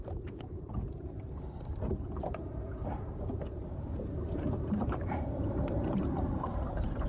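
Water lapping against the hull of a small boat, with a few short knocks and clicks scattered through it, a little louder near the end.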